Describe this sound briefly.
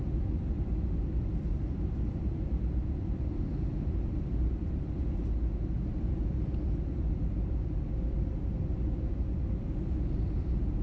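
Steady low rumble of engine and airflow noise heard inside the cabin of an Airbus A321neo airliner on final approach to landing.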